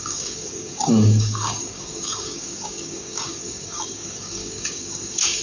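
A person chewing food, with small crunchy clicks as a breaded fried chicken piece is pulled apart by hand. A brief low hum of the mouth about a second in is the loudest sound, and there is one sharp click near the end.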